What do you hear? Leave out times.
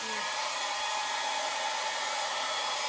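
Handheld hair dryer running steadily, blowing wet poured acrylic paint across canvases in a Dutch pour.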